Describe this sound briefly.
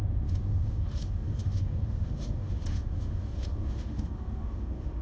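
Steady low rumble of a car's engine and tyres heard from inside the cabin while driving slowly, with a few faint clicks scattered through it.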